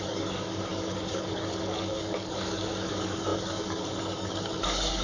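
Ground onion paste sizzling and bubbling in hot oil in a clay handi as its water cooks off, stirred with a spatula. A steady low mechanical hum runs beneath it.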